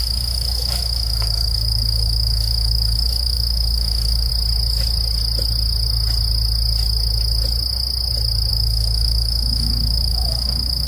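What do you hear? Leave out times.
A steady high-pitched insect chorus drones over a low, steady rumble.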